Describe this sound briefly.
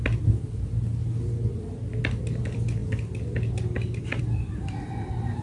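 Scattered light clicks and taps from hands handling a plastic-rimmed car air filter and an aerosol can, over a steady low hum.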